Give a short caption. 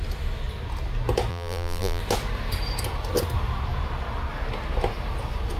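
Light, scattered clicks and taps from a small screwdriver and tiny screws being handled on a smartphone's frame, over a steady low hum.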